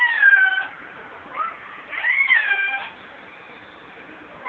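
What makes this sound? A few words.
cat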